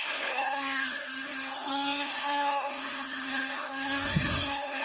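Brushless electric motor and propeller of a homemade foam RC plane (2212 2200 KV motor, 6-inch prop) whining steadily in flight, the pitch wavering slightly with throttle. A brief low thump comes about four seconds in.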